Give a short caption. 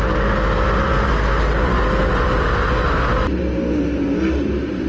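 Sprint car engines running hard on track, their pitch wavering up and down, in several clips cut together.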